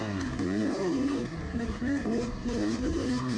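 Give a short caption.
2011 Yamaha YZ250 two-stroke dirt bike engine being ridden hard, its pitch rising and falling again and again as the throttle is worked on and off.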